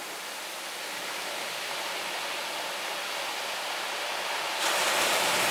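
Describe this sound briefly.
Typhoon-driven surf breaking and washing up a dark beach, a steady rushing hiss.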